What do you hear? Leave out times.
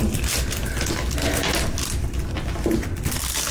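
Clear plastic film over a diamond painting canvas crinkling and rustling under hands pressing and smoothing it, to flatten a canvas bent in the post.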